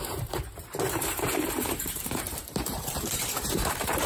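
Hoofbeats of a mustang running on the dirt footing of a round pen: a string of irregular thuds as the horse passes close by.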